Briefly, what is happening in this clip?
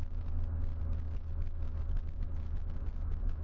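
Cabin sound of a 2008 Volkswagen Polo sedan being driven: a steady low engine hum and road noise. The engine note changes pitch a few times as the car changes speed.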